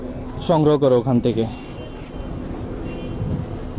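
Steady outdoor street noise of road traffic and a market crowd, with a man's voice speaking briefly about a second in.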